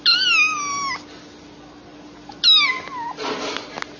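A domestic cat meowing twice, each meow falling in pitch: a long one, then a shorter, louder one about two seconds later. A scuffling noise with a few sharp clicks follows near the end.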